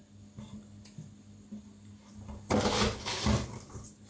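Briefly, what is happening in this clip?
Plastic press-through vegetable chopper pushing cucumber slices through its blade grid.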